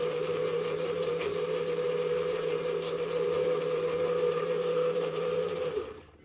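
Small personal blender, run by pressing its tall cup down, blending salmon with shallots, garlic and a little water to a smooth purée. The motor hums steadily, then stops suddenly about five and a half seconds in, when the cup is let go.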